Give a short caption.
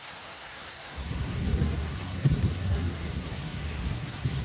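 Heavy rain falling steadily, with two long rolls of thunder.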